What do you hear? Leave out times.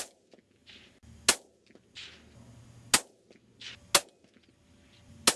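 Shots from a Ruger 77/17 bolt-action rifle in .17 HMR.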